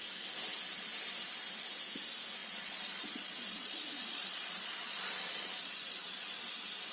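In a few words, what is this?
airbrush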